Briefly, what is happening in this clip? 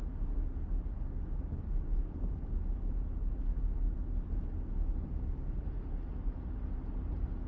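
Car driving on a rain-wet road: a steady low rumble of tyres and engine.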